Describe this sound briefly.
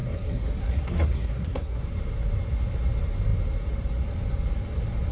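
Car engine and road rumble heard from inside the cabin while driving, steady and low.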